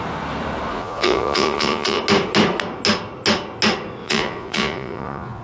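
Hand hammer driving a steel bolt into a trailer's leaf-spring hanger and shackle: about a dozen sharp metal-on-metal blows, roughly three a second, starting about a second in.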